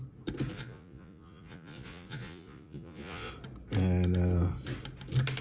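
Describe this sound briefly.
Irregular small clicks and taps as a hex driver turns screws through the corners of a small cooling fan into a plastic 3D-printed printhead mount, with hands handling the plastic parts.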